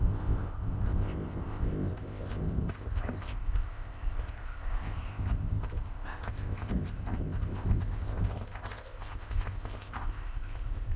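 Mountain bike descending a rocky trail: wind buffeting the microphone in a heavy rumble, with tyres running over rock and frequent sharp knocks and rattles from the bike.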